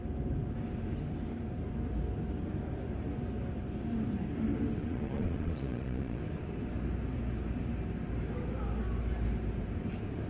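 Boeing 737-800's CFM56-7B jet engines running at low taxi power as the airliner rolls toward the camera. They make a steady low rumble heard across the airfield.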